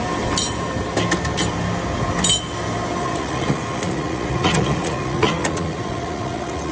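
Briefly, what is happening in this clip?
Hydraulic vertical briquetting press compacting copper chips.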